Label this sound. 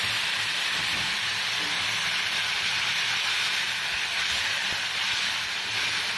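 frying paste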